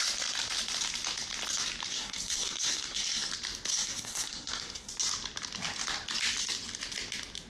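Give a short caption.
Cellophane wrapper of a trading-card cello pack crinkling as it is handled and opened.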